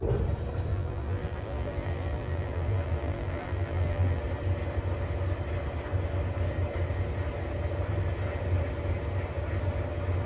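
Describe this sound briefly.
Vertical band saw running and cutting a steel bar to rough out a part. The sound is steady, with a strong low hum, and it starts abruptly.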